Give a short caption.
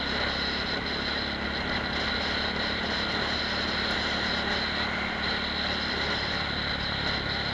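Apollo RX250 supermoto's engine running steadily at road cruising speed, heard from a helmet-mounted camera, with a constant rush of riding noise.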